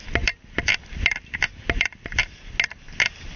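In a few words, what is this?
footsteps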